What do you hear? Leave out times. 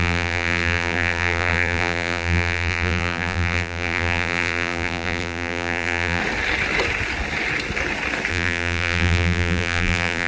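Wind buffeting the microphone and bicycle tyres rolling along the trail during a ride.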